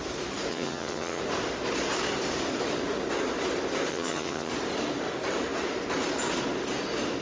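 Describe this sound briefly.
Bombardier R62A subway train running past the platform and out of the station: a steady rumble with a rapid clickety-clack of wheels over rail joints.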